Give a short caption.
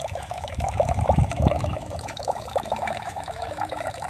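Alpaca chewing a single strand of hay right at the microphone: a steady run of rapid, fine crunching from its jaw working the stem.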